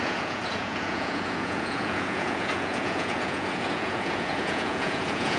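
Airport baggage tractor towing a long string of cargo container dollies past: a steady rolling noise of the linked carts with light clicking.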